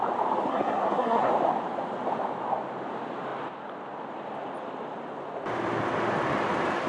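Steady rushing outdoor noise of wind and road traffic, with no distinct events. About two thirds in the noise changes abruptly, becoming brighter and a little louder.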